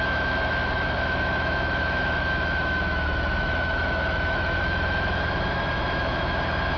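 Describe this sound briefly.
Detroit DD13 inline-six diesel engine running steadily on a test stand, with a steady high-pitched whine over the low engine note.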